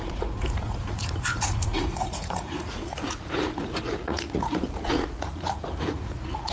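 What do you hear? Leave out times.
Close-up crunching and chewing of crispy fried cheese balls, a steady run of small irregular crackles. A short pitched sound.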